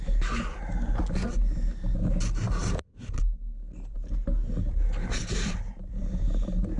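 Close, rough rumbling and scraping of a camera microphone being jostled about, with several short bursts of hiss. The sound cuts out almost completely for a moment about three seconds in.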